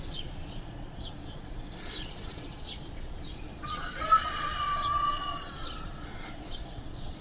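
A rooster crows once, a held call of about two seconds starting halfway through, over small birds chirping.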